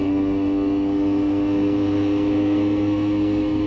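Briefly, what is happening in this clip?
A Daytona 190 four-valve single-cylinder pit bike engine accelerating at full throttle.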